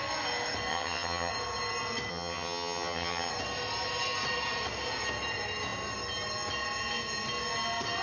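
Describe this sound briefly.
Temple bells and gongs ringing loudly and continuously for an aarti, a dense metallic clanging with steady ringing tones that does not let up.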